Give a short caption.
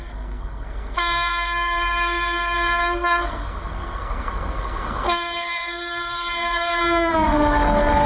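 WAP-4 electric locomotive's horn sounds two long blasts.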